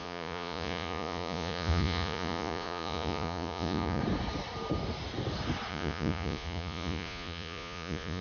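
Airbus A320-251N's CFM LEAP-1A jet engines running at taxi idle as the airliner taxis by. A steady rush with a constant whine sits over an uneven low rumble.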